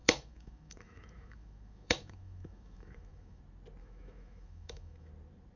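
Lexan scissors snipping small ridges off a plastic model panel: two sharp snips about two seconds apart, with a few fainter clicks of the blades.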